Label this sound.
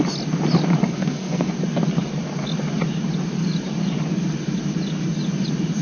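baby birds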